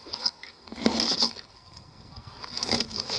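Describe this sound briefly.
Wind rushing over the helmet microphone during a descent under a reserve parachute.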